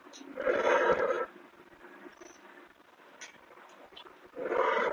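A man's two effortful exhalations, one about half a second in and one about four and a half seconds in, each lasting under a second, breathed out with the strain of lunges; near silence between them.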